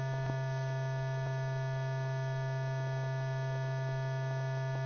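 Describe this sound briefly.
Steady electrical hum with a ladder of faint higher overtones on an old film soundtrack, with a few faint clicks.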